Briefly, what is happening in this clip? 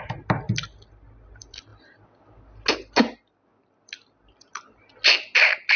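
Close-up eating sounds of snail curry eaten by hand: a series of short wet slurps and smacks as snails are sucked from their shells, with chewing in between.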